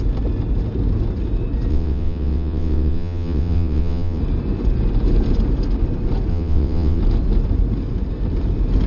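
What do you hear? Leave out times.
4x4 driving on a rough gravel desert track, heard from inside the cab: a loud, steady low rumble of engine and tyres on the loose surface, with a few faint ticks.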